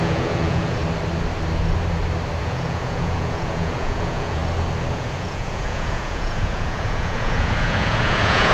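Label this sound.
turboprop airplane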